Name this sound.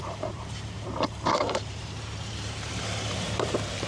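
footsteps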